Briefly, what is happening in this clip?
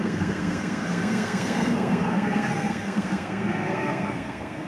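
Trenord Caravaggio double-deck electric train pulling away along the platform, its running noise fading.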